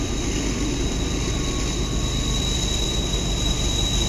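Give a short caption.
Diesel freight locomotives hauling a container train, their engines' low drone growing steadily louder as they draw near, with a steady high-pitched whine over it.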